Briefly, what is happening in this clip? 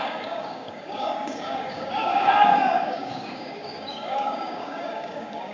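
No-sting dodgeballs bouncing and thudding on a hardwood gym floor and off players, again and again at irregular moments, in a gymnasium, with players shouting and calling out between the impacts.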